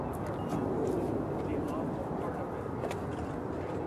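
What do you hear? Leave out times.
Jet engines of a Boeing 767-300 freighter rumbling steadily during its landing rollout.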